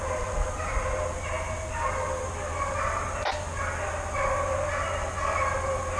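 A pack of hunting hounds giving tongue in the distance, a faint run of repeated bays: the hounds working a wild boar's trail. A single sharp click cuts in about halfway through.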